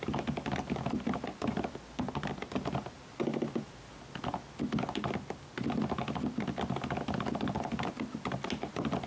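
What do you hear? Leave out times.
Steady, fast typing on a Varmilo Minilo75 mechanical keyboard fitted with Kailh Prestige silent switches, the dampened switches giving soft, muffled keystrokes.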